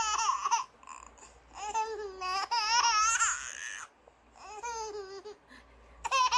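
A baby laughing in four high-pitched, wavering bursts with short pauses between them.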